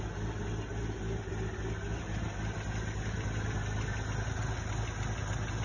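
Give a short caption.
A 2009 Pontiac G8 GT's 6.0-litre V8, fitted with an aftermarket TSP camshaft, idling steadily.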